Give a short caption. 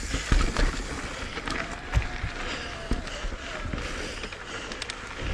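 Commencal full-suspension mountain bike rolling fast downhill over dirt, roots and rock: steady tyre noise and rattling from the bike, with sharp knocks now and then as it hits roots and stones.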